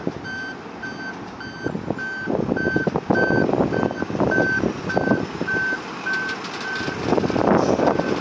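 Fire engine's reversing alarm beeping about twice a second as the engine backs up, over the rumble of its engine; the beeps thin out near the end.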